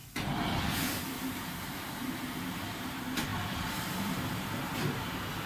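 WD-12GLE commercial dishwasher starting its cycle: the pump motor and water spray come on suddenly about half a second in and run steadily with a low hum under a broad rushing hiss.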